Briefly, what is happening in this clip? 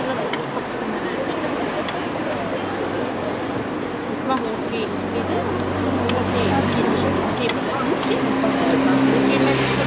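Metal spatulas scraping and tapping on the steel cold plate of a rolled ice cream machine as the frozen ice cream layer is scored.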